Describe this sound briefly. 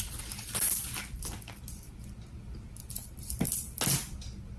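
Close handling noise of costume jewelry and its plastic packaging.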